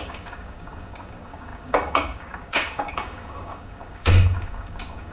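Steel tempering pan and utensils clinking and knocking on a gas stove's burner grate: a few separate sharp metal strikes with short ringing, the loudest about four seconds in with a dull thump under it.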